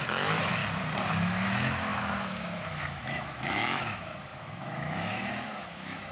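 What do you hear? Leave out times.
Quad bike (ATV) engines revving up and down, the pitch rising and falling with the throttle.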